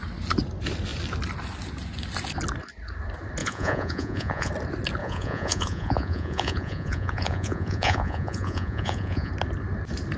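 Close-up eating sounds: chewing and biting fruit, with a metal spoon clicking and scraping against a plastic tub in short sharp ticks from about two and a half seconds in, over a steady low rumble.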